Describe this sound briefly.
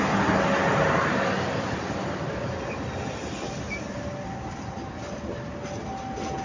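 Passenger train coaches rolling past at close range.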